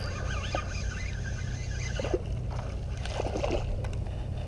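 Spinning reel whirring as it is wound in on a hooked Australian salmon, then water splashing and sloshing about two seconds in as the fish thrashes at the surface near the jetty. Low wind rumble on the microphone throughout.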